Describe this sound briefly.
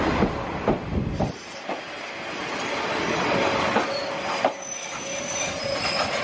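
KiHa 40 single-car diesel railcar running past close by and slowing to a stop: a heavy rumble with sharp wheel clacks over the rail joints.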